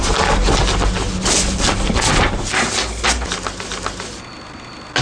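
A sheet of paper rustling and crackling as it is handled, a run of short sharp crinkles over the first three seconds or so, followed by a single click near the end.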